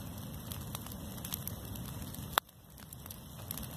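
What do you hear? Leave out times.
Dry grass burning in the open: a steady hiss of flames with many sharp crackles and pops.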